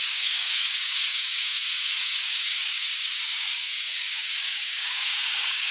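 Seasoned pork spare ribs sizzling steadily in hot oil in a wok over high heat, searing so the marinade caramelizes onto the outside of the ribs.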